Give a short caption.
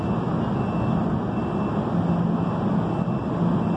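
NJ Transit multilevel push-pull train with an ALP-46 electric locomotive at the platform: a steady hum and whir with a low drone, and a faint high beep repeating at regular short intervals.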